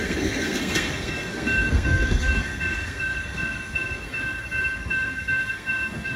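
Railroad grade-crossing bell ringing in quick, even dings while the low rumble of a departing freight train of rock hopper cars fades away.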